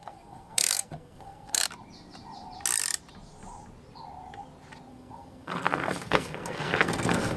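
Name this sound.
chain hoist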